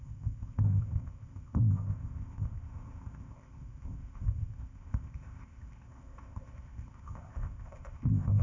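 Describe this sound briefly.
Outrigger canoe under paddle: a steady low rumble of wind on the microphone and water splashing from the paddle strokes, with a few sharp knocks.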